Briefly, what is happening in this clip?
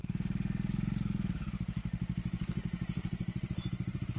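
Bajaj Dominar 400's single-cylinder engine pulling at low speed over a slippery mud-and-grass track. The throttle is opened and eased off again and again.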